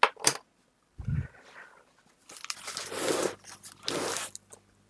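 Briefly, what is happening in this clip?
A large cardboard shipping box being handled and set down on a wooden benchtop.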